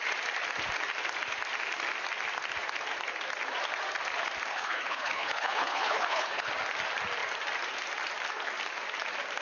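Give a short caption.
Live audience applauding steadily, greeting a comedian's entrance onto the stage.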